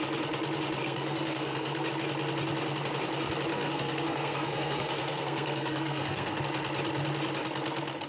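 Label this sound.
sewing machine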